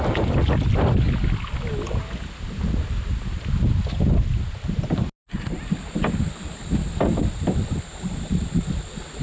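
Canoe paddling with wind buffeting the microphone, water sounds and a few sharp knocks. After a cut about halfway through, a steady high insect buzz joins in.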